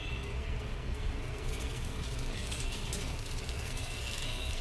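Oil sizzling under a dosa on a hot tawa after being drizzled around it, with small crackles from about two seconds in over a steady low rumble.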